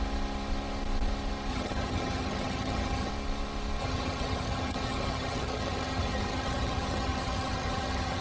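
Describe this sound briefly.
Small boat outboard motor running steadily under way.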